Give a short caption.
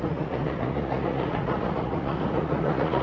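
Reading & Northern 425 steam locomotive working its passenger train, its exhaust and the wheels on the rails making a continuous rumble with slow swells.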